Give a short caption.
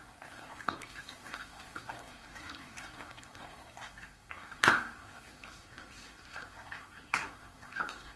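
A dog crunching and chewing a green dental chew stick: sharp, irregular crunches with short quiet gaps, a few much louder bites among softer ones.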